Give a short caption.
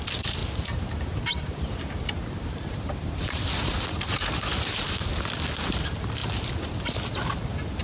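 Long-handled loppers snipping through bare fruit-tree branches.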